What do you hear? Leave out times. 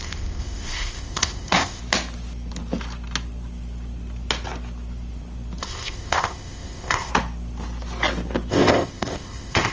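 Plastic DVD cases being handled: cases opening and snapping shut, and being picked up and set down on a wooden surface, giving irregular sharp clicks and knocks with a few short rustles. A steady low hum runs underneath.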